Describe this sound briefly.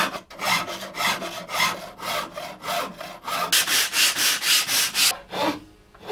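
Hand tools rasping and shaving along a wooden guitar neck as its facets are carved down to a rounded profile.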